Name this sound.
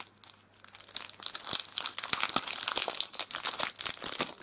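plastic bag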